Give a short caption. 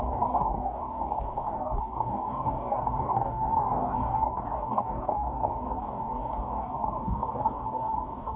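Muffled, steady underwater rush of moving water in an aquarium touch tank, heard through a submerged GoPro in its waterproof housing.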